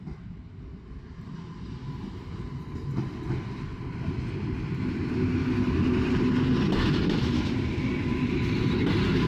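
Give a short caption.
Polregio EN57ALd electric multiple unit rolling in alongside the platform. The rumble grows as it nears, and the wheels click repeatedly over rail joints. A steady whine falls in pitch as the train slows to a stop.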